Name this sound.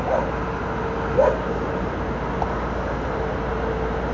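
dog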